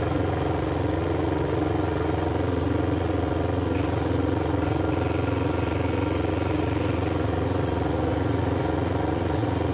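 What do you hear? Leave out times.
A few knocks.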